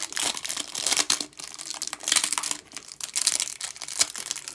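Panini Chronicles soccer trading cards being slid over one another and flicked through by hand: a continual run of papery rustles and small clicks.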